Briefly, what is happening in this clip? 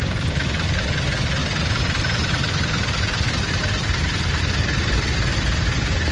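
Street traffic: engines of passing cars and motorcycles over a steady hiss of rain.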